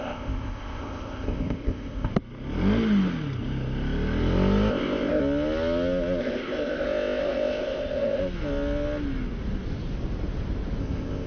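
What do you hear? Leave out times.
Bajaj Pulsar RS200's single-cylinder engine pulling away gently at low revs.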